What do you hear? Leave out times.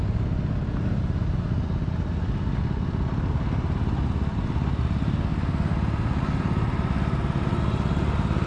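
City street ambience: a steady rumble of traffic and motorbikes with passers-by talking.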